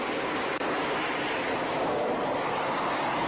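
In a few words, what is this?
jet engine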